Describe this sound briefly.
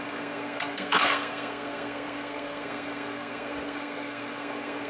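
Steady machine hum from the welding setup.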